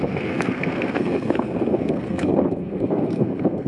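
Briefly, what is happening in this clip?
Bicycle rolling over a rough, cracked road: a steady rumble of tyre and frame noise that swells and dips with the surface, with scattered sharp clicks and rattles from bumps.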